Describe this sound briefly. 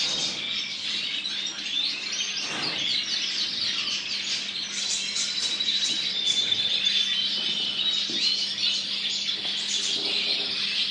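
Caged songbirds singing a continuous, dense twittering warble with many quick trills and chirps, unbroken throughout.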